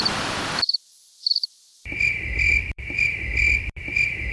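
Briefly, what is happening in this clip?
Crickets chirping faintly.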